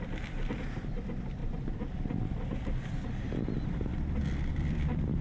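A vehicle driving slowly on a dirt road, its engine and tyres rumbling low as heard from inside the cab; a steadier low engine hum comes in near the end.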